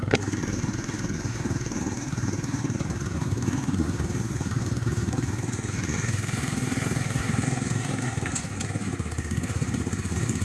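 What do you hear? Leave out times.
Small motorcycle engine running steadily while riding.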